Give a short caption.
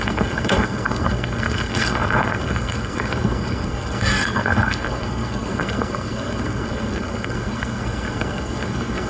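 Pot of Busan fish cake soup simmering, a steady bubbling, while a metal ladle stirs and scoops the broth. A handful of sharp clinks of metal on the pot stand out.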